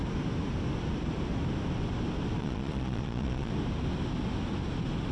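Pacific Ocean surf breaking, heard as a steady low roar with no single wave standing out, with wind rumbling on the microphone.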